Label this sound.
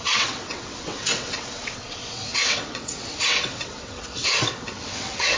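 medical equipment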